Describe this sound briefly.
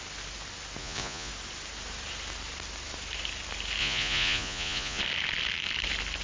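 Hiss and crackle of a worn 1930s optical film soundtrack.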